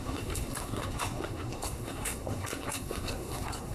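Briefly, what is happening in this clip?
Close-miked chewing of a handful of rice and butter chicken masala eaten by hand: continuous chewing with many short, sharp mouth clicks and lip smacks.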